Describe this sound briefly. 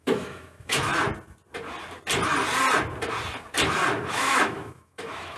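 A 45-horsepower John Deere tractor's starter cranking the engine in uneven surges without it catching: a sluggish crank on a dead battery.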